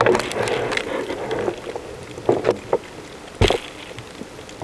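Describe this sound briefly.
Underwater recording.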